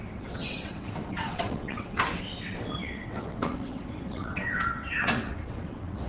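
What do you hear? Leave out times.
Metal spatula scraping and clinking against a metal wok while stirring coconut milk as it heats, with a few sharp knocks of the spatula on the pan and short squeaky scrapes between them.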